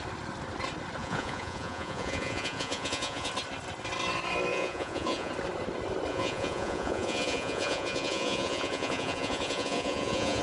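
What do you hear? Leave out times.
Dirt bike engine running as the bike is ridden, with steady wind and road noise.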